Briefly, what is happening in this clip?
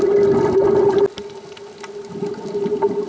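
Scuba divers' regulators heard underwater.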